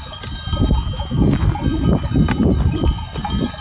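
Bells on a flock of sheep clinking as the animals move, over irregular low thumps and rumbling close to the microphone.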